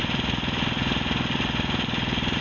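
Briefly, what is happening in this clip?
Portable bandsaw sawmill's engine running loud and steady, with no change in pitch or level.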